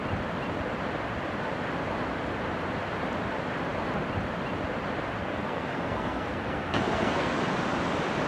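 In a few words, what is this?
ocean surf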